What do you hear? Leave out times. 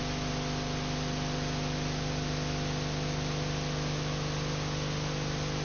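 Steady electrical mains hum with a constant hiss, unchanging throughout; the choir in the picture is not heard.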